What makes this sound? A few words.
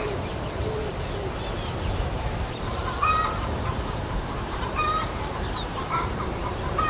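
livestock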